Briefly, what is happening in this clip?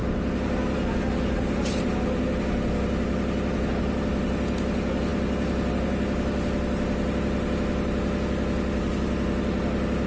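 A steady mechanical drone, like an engine or motor running at idle, holding several level pitches without change. A few faint clicks and knocks sound over it.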